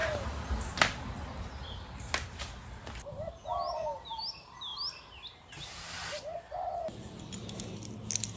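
Birds calling: a few short arched calls repeated several times, with a run of quick high chirps about three and a half seconds in. Several sharp clicks and knocks fall among them.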